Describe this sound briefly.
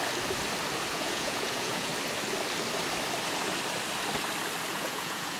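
Small waterfall pouring over a rock ledge into a shallow rocky pool.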